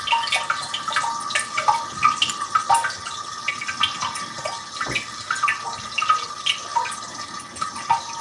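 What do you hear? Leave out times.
Ceramic tabletop cascade fountain, water trickling and dripping from jar spouts into the bowls below: a soft, continuous patter of small drips.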